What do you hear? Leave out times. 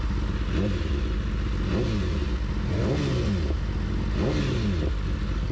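BMW superbike inline-four engine through an Akrapovic exhaust, under way.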